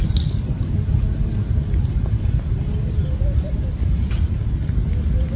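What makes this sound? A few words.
bird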